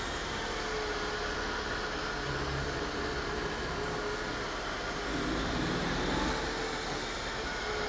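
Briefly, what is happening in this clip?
Portable flange facing machine running steadily on a large pipe flange: a continuous mechanical noise with a faint steady hum.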